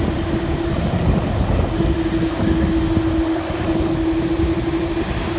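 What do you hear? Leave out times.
Airbus A330 airliner's jet engines at taxi power as it rolls past.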